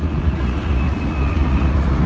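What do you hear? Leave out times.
Low, steady outdoor background rumble.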